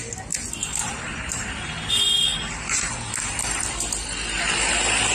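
Sharp, scattered clicks and light crackles as crisp fried puri shells are cracked and handled for fuchka. A rushing hiss builds near the end and is the loudest sound there.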